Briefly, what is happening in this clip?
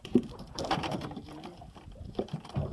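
Spinning fishing reel being cranked against a bent rod, its gears whirring and clicking irregularly, with brief indistinct voices at times.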